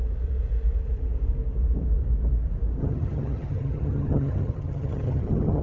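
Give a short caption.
Wind buffeting the microphone of a rider on a moving electric all-terrain skateboard, a steady low rumble.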